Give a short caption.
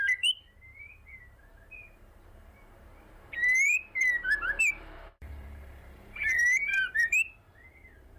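White-rumped shama (murai batu) calling.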